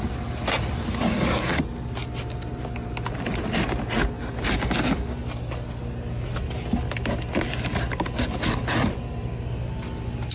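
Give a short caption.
A cardboard shipping box being opened with a small folding knife: the blade scrapes and slits the packing tape in several bursts of scraping, with sharp clicks and rustles from handling. A steady low hum runs underneath.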